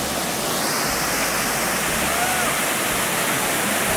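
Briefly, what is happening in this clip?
Steady rush of a small waterfall pouring over boulders into a rocky stream pool.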